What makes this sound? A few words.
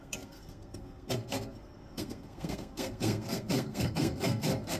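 deburring tool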